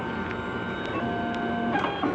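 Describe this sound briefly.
Ultimaker V1 3D printer's stepper motors whining as the print head traces the first layer.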